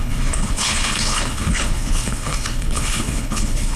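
Paper pages of a small hardcover book being turned by hand, with soft rustles and flicks. There is a louder paper swish about a second in and another near the end.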